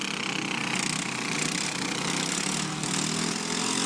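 Small engines of several riding lawn mowers running together, pushing in a demolition derby, with the pitch rising about three and a half seconds in as they rev up.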